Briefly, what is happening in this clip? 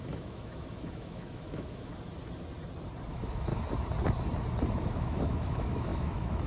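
Steady engine and road noise of a Freightliner Cascadia semi-truck, heard from inside the cab while driving.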